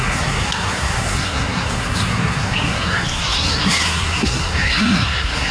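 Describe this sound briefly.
Outdoor park ambience.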